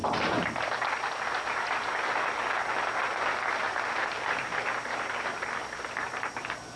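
A bowling ball crashes into the pins, and then a crowd applauds for about six seconds, thinning out near the end.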